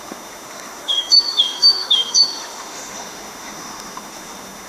Siaudiniai, Lithuania, at river
some quitness at river